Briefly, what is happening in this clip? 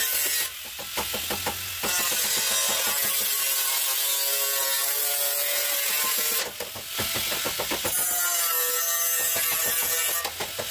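Angle grinder grinding and cutting sheet steel on a car's rusted sill and a loose steel panel. Its whine wavers up and down in pitch as it is pressed into the metal, with a few short breaks where it is lifted off.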